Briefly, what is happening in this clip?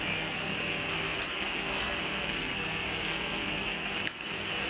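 Steady, loud machine drone with a high whine from a powered tube puller, running while old copper tubes are drawn out of a heat exchanger's tube sheet.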